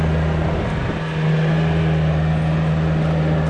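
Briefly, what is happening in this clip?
Bobcat 773 skid-steer loader's diesel engine running under way.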